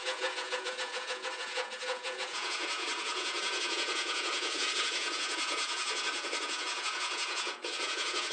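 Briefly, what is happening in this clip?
Hand-held wire brush scrubbing rust off the sheet-steel tray of an old wheelbarrow: rapid back-and-forth scratching strokes of bristles on rusted metal.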